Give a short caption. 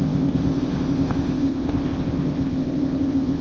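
Jet ski engine running hard at planing speed, a steady drone mixed with wind and water spray.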